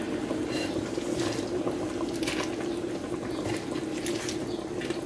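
A spoon stirring macaroni through a thick, creamy cheese sauce in a metal pot: wet squelching and sloshing with a few light clicks of the spoon against the pot, over a steady low hum.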